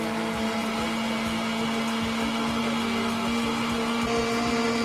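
Countertop blender running steadily at one speed with a plastic jar, blending a thin liquid batter of milk, oil, eggs, sugar, salt and fresh yeast.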